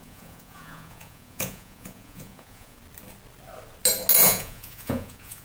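Steel hand pliers and a small steel chainmail ring clicking and clinking as they are handled over a steel block, a few sparse light clicks, with one louder metal-on-metal clatter about three and a half seconds in.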